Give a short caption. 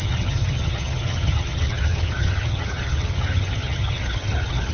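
Steady, high-pitched chorus of insects droning without a break.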